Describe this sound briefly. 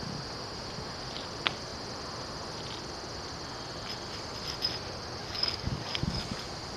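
Steady high-pitched chirping of crickets in the background.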